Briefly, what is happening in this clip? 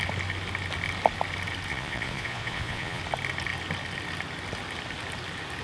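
Espresso from a Flair 58 manual lever espresso maker running in a thin stream from a bottomless portafilter into a glass cup.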